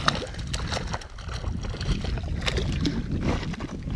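Hooked golden trout splashing and thrashing in the shallows at the line's end, a scatter of small sharp splashes and taps, over a steady low rumble of wind on the microphone.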